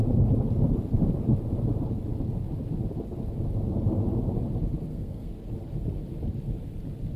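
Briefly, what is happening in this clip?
Rolling thunder over steady rain.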